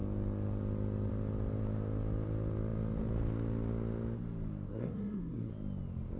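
Yamaha R15M's 155 cc single-cylinder engine running loud through an aftermarket Akrapovic exhaust while riding at speed. It holds a steady note for about four seconds, then its pitch dips and climbs again about three times as the throttle changes.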